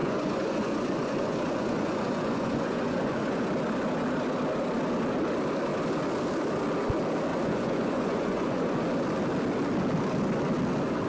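Go-kart engine heard from onboard, running hard and steady as the kart laps the track.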